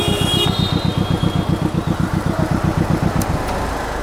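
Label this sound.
motorcycle engine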